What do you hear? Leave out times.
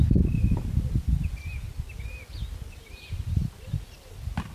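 About four sharp thuds from a ball being played with outdoors.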